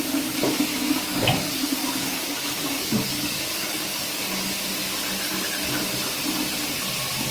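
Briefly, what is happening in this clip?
Bathroom tap running steadily into the sink.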